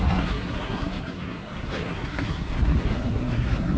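Wind buffeting the microphone, a low gusting noise that rises and falls.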